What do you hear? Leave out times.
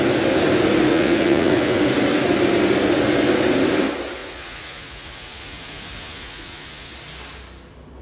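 Drywall texture spray gun spraying continuously.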